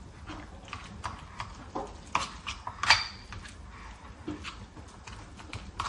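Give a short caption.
Metal fork scraping and clinking against a small black bowl while cream cheese and spinach are stirred together, in quick, irregular strokes.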